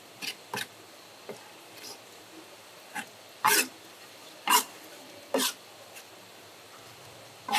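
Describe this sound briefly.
Knife and seafood hitting a cutting board as squid is cleaned and cut: about eight sharp, irregular knocks and slaps.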